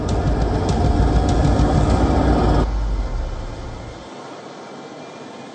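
A heavy six-wheeled military truck's engine running with a steady low rumble. It drops in level about two and a half seconds in and fades to a faint hum near the end.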